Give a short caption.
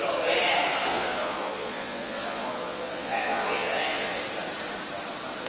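Feet landing on a wooden plyo box during repeated box jumps.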